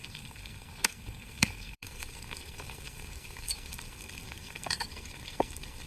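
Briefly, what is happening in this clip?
Cleaver chopping on a wooden chopping block: scattered single chops.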